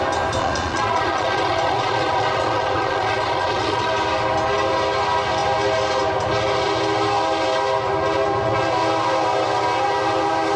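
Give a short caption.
Approaching freight train's diesel locomotive air horn sounding long, almost unbroken chord blasts.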